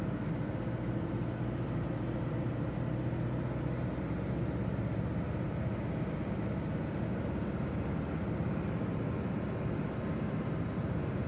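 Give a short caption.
Steady engine hum and tyre and road noise of a vehicle driving slowly in traffic, heard from inside the moving vehicle.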